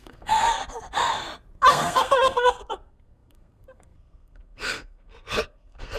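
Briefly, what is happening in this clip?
A man gasping and sobbing, overcome with emotion.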